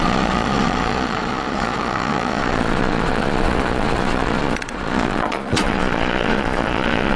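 Heavy truck's diesel engine running steadily. About four and a half seconds in, a few sharp clicks and a short dip break it, then it runs on.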